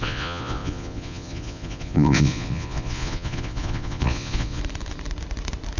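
Paperback book handled close to a microphone: the cover and pages tapped and rubbed in many quick, faint clicks and scratches. One short, loud, low sound comes a little over one and a half seconds in.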